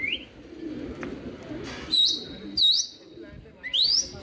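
A series of sharp high whistles, each a quick glide in pitch: a faint rising one at the start, two loud ones that dip and rise about one and a half and two and a half seconds in, and two rising ones near the end, over a low background rumble.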